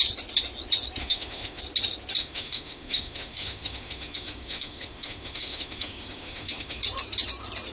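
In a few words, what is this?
heron chick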